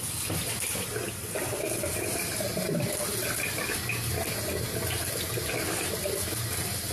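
Tap water running into a sink while the face is rinsed with cupped hands after a shave, with a few splashes; the running water stops near the end.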